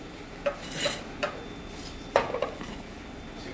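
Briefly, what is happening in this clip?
White ceramic plates and bowls clinking and knocking against each other and the stainless steel counter as they are moved. A string of irregular sharp clinks.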